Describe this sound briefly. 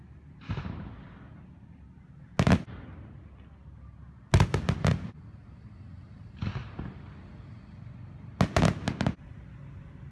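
A display of aerial firework shells, 1- to 4-inch, bursting in about six volleys of sharp bangs, some single and most in quick clusters of several reports. Between the volleys come softer hissing swells that fade away, over a low rumble.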